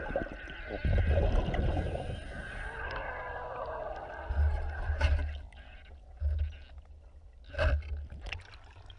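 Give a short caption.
Underwater sound of a scuba diver's regulator breathing, with exhaled bubbles gurgling. A low rumble and droning tones run under it, with scattered knocks against the camera housing.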